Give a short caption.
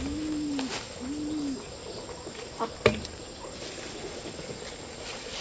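Chickens clucking with a rooster crowing, among scattered sharp knocks.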